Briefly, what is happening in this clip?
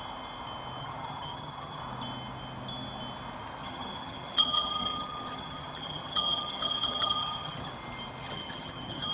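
Several cowbells on grazing cows' neck straps clanking and ringing irregularly as the cows move their heads.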